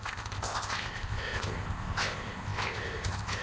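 Footsteps crunching through dry leaf litter and twigs, a step about every half second, over a steady low rumble.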